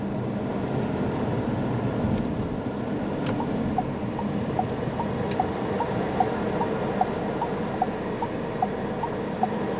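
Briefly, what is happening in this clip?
Cabin noise of a SsangYong Torres slowing in traffic.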